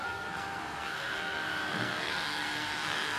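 Steady electric buzzing hum of a small motor.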